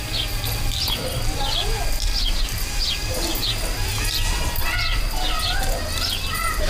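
Small birds chirping in quick, short calls, two or three a second, over a faint steady high-pitched whine.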